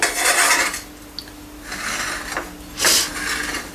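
A dessert spoon scraping and pressing crushed digestive biscuit base to level it in a cake ring: a few rasping strokes, the strongest about three seconds in.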